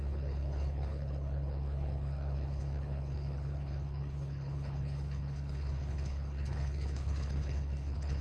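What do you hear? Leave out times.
Steady low drone at a fixed pitch, like a vehicle running at a constant speed.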